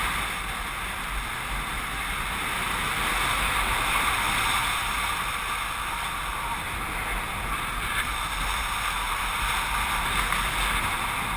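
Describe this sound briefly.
Steady rush of airflow past the camera's microphone during paraglider flight, with slight swells in loudness.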